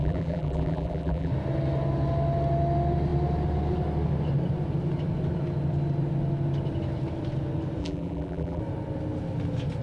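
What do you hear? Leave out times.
Mercedes-Benz O 550 Integro bus's diesel engine running.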